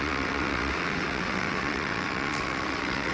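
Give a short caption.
Munich U-Bahn train pulling into an underground station and slowing along the platform with a continuous rumble.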